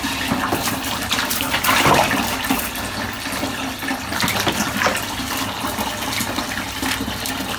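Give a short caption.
Bath water running and sloshing in a bathtub as a puppy is washed, with a few louder splashes.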